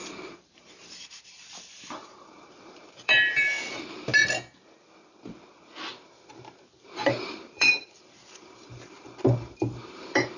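Forged steel axe heads being handled and set down: a handful of sharp metallic clinks and knocks, the first, about three seconds in, ringing briefly, with rubbing and shuffling between them.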